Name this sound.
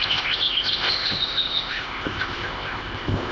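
outdoor ambience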